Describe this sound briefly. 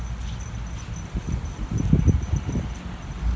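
A steady, high insect chirring over a low rumbling background noise.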